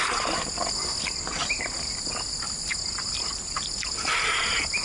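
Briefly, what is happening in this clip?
Close-up eating sounds, short irregular chewing clicks and lip smacks while rice and fish are eaten by hand, over a steady high-pitched drone of insects.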